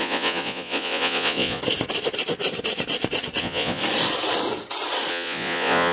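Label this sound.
cardboard scratching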